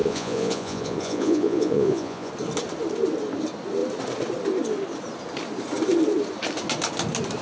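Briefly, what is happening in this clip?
Domestic pigeons cooing over and over in low, warbling coos.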